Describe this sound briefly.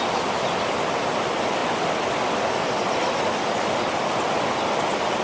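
Steady rushing noise at an even level, with faint short high chirps now and then.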